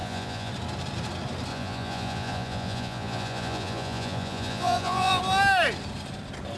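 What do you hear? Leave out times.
A truck engine idling steadily.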